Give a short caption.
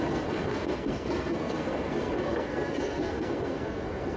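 GO Transit commuter train led by locomotive 900 passing through the station, its wheels clattering over the rail joints with a heavy rumble.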